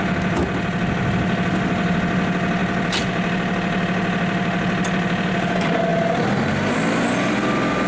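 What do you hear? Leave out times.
2001 John Deere 4200 compact tractor's three-cylinder diesel running steadily at idle.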